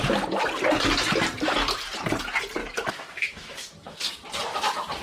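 Water splashing and pouring in irregular gushes during a bucket-and-dipper bath (Indonesian mandi). A bucket is drawn up a concrete well, then scoops of well water are tipped from a plastic dipper over a person's body onto a tiled floor.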